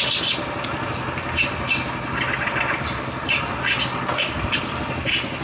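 Small birds chirping: short high chirps, some in quick runs of three or four, every second or so.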